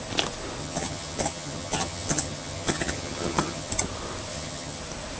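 Typing on a thin Felix WriteOn Bluetooth keyboard: about a dozen irregular key clicks over some four seconds, then the typing stops.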